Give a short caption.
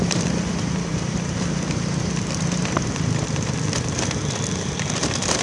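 Small motorcycle engine running steadily under broad wind and road noise, recorded while riding.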